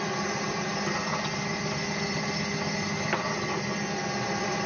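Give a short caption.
Drill press motor running steadily while the bit drills into a hand-forged bar held in a drill press vise.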